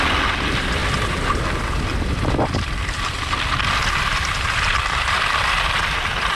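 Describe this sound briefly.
Steady wind rushing over the camera microphone, with skis sliding and scraping on groomed snow during a fast downhill run.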